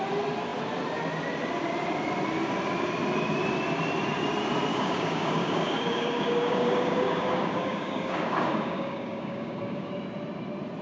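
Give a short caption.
Madrid Metro Series 3400 electric train's traction motors whining, rising in pitch as it accelerates out of the station.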